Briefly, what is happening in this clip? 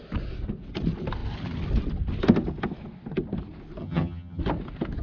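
Footsteps on wooden dock planks.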